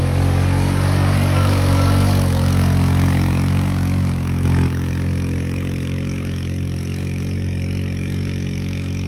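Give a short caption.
ATV engine running loud and steady at one engine speed.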